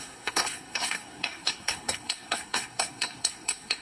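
Stone on chert: a small hand-held stone works the edge of a Buffalo River chert piece. After a few looser strokes, it settles into quick, even clicks, about five a second.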